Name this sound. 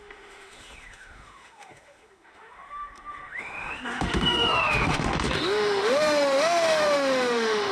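model boat motor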